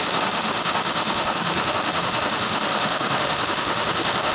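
Treadle-driven manual sewing machine running steadily while stitching cotton fabric: a rapid, even mechanical clatter.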